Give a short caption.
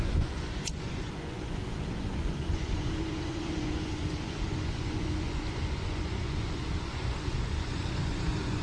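Steady low outdoor rumble of wind buffeting the microphone.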